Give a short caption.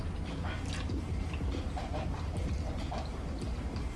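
Close-up eating sounds of kimchi ramen noodles being slurped and chewed: small wet mouth clicks and smacks scattered throughout, over a faint low hum.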